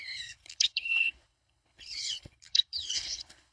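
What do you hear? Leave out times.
Songbird calls.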